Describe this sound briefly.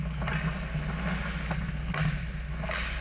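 Ice hockey play at the net: skate blades scraping the ice and sticks and puck clacking in a scramble in front of the goal, with several sharp cracks.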